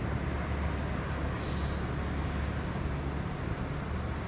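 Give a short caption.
Steady low outdoor rumble.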